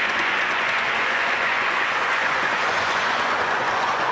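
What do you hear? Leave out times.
Model trains running on layout track.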